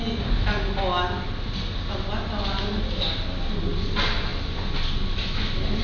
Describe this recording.
In the lobby of the train station